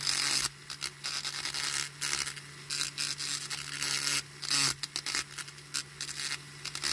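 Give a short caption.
Small handheld rotary tool running at its lowest speed with a steady hum.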